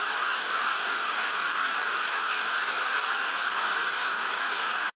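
Steady hiss of static noise, cutting off suddenly near the end.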